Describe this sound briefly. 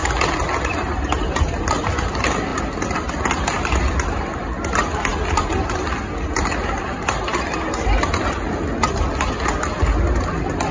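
Badminton rackets striking shuttlecocks, a rapid, irregular series of sharp hits from a drill and the neighbouring courts, with voices in the background.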